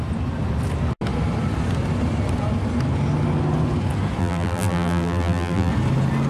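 Chevy Vega drag car's race engine idling loud and choppy through open zoomie headers. The sound cuts out for an instant about a second in.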